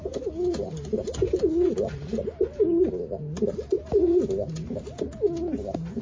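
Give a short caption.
Racing pigeon cock cooing repeatedly in a wooden nest box with his head lowered to the nest floor: the nest call, inviting the hen to the nest.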